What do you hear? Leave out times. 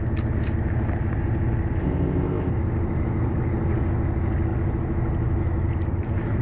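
Fishing boat's engine running steadily, a loud, even drone.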